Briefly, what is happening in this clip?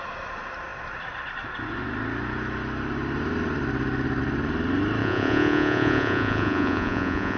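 Motorcycle engine, heard from the rider's helmet camera.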